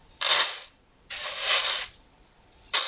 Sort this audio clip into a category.
Sound effects > Objects / House appliances